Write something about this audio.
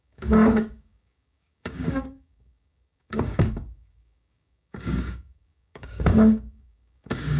Pushing Pulling Chair Table Wooden Furniture Across Floor Squeak Pack
Chair, Concrete, Dining-Room, Domestic, Foley, Furniture, Hard, House, Kitchen, Lounge, Moving, Pulling, Push, Pushing, Slide, Squeak, Tug, Wooden, Wooden-Chair, Wooden-Table